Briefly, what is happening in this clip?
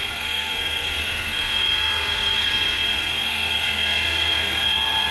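Fly Wing Bell 206 V3 470-class RC helicopter's brushless motor and rotors giving a steady high whine in flight.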